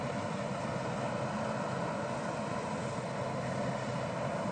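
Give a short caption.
CLAAS Lexion 570+ combine harvester running steadily while harvesting wheat: a loud, constant drone of diesel engine and threshing machinery that holds even throughout.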